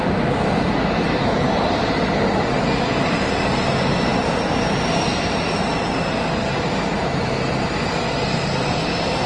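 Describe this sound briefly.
Steady jet turbine noise from the parked aircraft: an even rushing sound with high whines that slowly waver in pitch.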